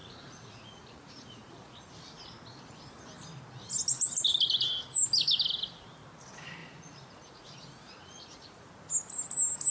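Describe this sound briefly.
European robin singing.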